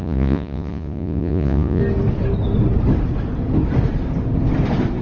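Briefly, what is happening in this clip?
Steady engine and road rumble heard from inside a moving bus.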